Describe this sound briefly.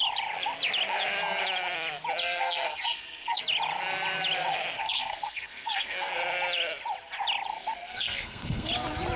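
A flock of bleating livestock calling over and over, the calls overlapping, with small birds chirping throughout.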